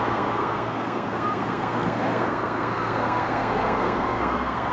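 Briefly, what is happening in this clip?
Tosaden 3000-series low-floor tram running at a street tram stop, over steady city road traffic.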